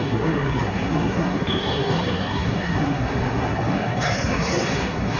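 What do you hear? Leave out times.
Electric passenger train rumbling along a station platform.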